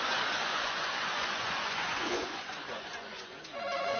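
Studio audience laughter, a dense even wash of sound that thins out over the last second and a half. Just before the end a steady held tone comes in.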